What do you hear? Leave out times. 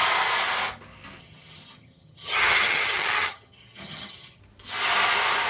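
Breathy rushes of air as a person blows up a latex balloon by mouth.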